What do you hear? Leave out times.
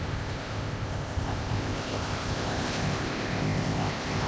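Ocean surf washing onto a sandy beach.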